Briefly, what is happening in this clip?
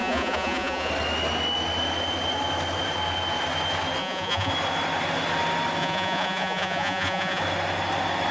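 DSB ME diesel-electric locomotive and its double-deck coaches pulling away past a station platform: a steady low engine hum and running noise, with a high whine that rises slightly in pitch as the train gathers speed.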